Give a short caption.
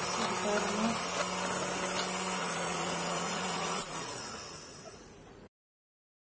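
Electric hand mixer running steadily with a constant hum as its beaters whip chocolate cake batter.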